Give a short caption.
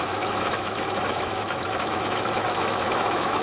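Drill press running steadily, its bit drilling into a steel part clamped in a vise.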